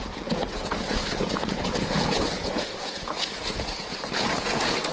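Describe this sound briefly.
Specialized Turbo Levo electric mountain bike riding down a dry dirt singletrack: tyres rolling over dirt and roots.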